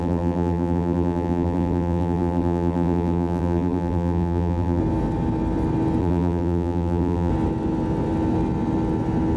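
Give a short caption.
Airliner engines running steadily as the plane taxis, heard from inside the passenger cabin: a constant rumble with several steady humming tones on top, holding the same pitch and level throughout.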